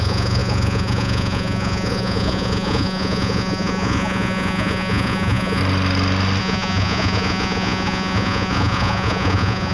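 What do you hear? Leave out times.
Gas engine of a self-propelled walk-behind lawn mower running steadily at constant speed while the mower works as a snow plow.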